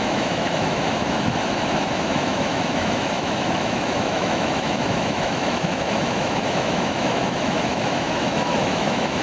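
Whitewater rapids pouring over rocks at a small river waterfall: a steady, unbroken rush of water.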